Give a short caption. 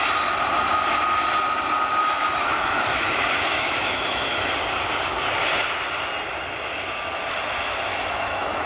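Bombardier CRJ regional jet's two rear-mounted turbofan engines during the landing rollout.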